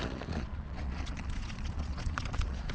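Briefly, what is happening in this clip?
A plastic snack bag of cashews crinkling and crackling as a hand rummages in it, swelling louder a few times, over a steady low rumble.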